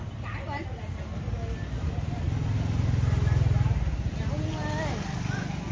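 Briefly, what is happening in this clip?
Street-market bustle.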